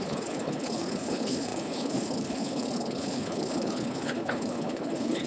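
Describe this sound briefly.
Sport-fishing boat's engines running steadily under way, a low drone with water rushing past the hull and wind hiss over it.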